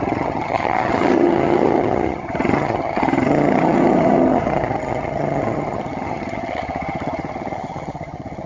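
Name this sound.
motorcycle engine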